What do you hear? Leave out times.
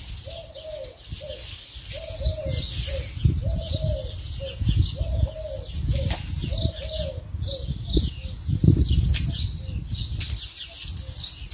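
Garden birds.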